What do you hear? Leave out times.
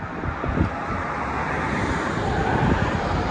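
Wind buffeting the microphone in a steady rumble.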